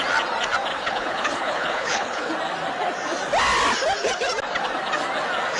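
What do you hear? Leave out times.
People laughing hard, one after another, with a few abrupt switches from one laugh to the next.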